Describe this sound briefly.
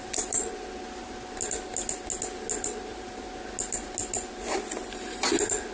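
Computer mouse button clicks, many in quick pairs, coming at irregular intervals as shape nodes are selected and edited.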